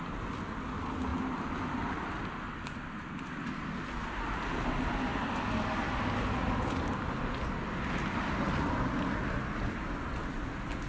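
A motor vehicle passing on a road, its engine and tyre noise swelling about halfway through and easing slightly near the end.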